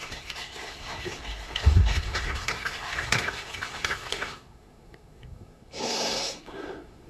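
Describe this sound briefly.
A spoon stirring hot cocoa in a steel saucepan.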